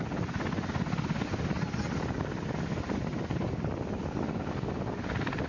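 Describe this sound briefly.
Coast Guard search-and-rescue helicopter hovering over the sea: steady rotor and turbine noise, mixed with waves breaking on the beach.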